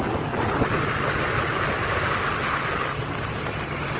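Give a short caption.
Wind rushing over the microphone of a moving vehicle, with steady road and engine noise underneath, swelling and easing in waves.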